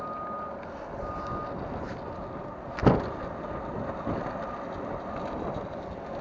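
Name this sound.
longboard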